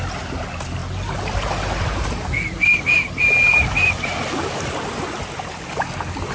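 Small waves lapping gently on a sandy shore, with a steady wash of water and wind noise. About two seconds in comes a quick run of five short, high, clear whistled notes.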